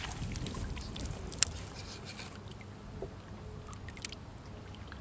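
Light wind noise on the microphone that eases after the first second, with a few faint clicks and taps from fishing gear handled on a kayak.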